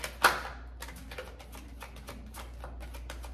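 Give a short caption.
A deck of tarot cards being shuffled by hand: a quick, irregular run of light card clicks and taps.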